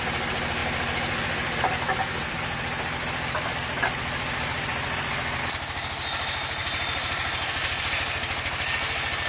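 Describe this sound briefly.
Sawmill band saw running steadily while a log is fed through it, the engine-like hum of its drive under the hiss of the blade cutting wood.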